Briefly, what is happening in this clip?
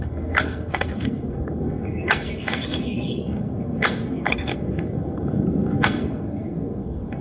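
Sheridan Silver Streak .20-calibre multi-pump pneumatic air rifle being pumped up.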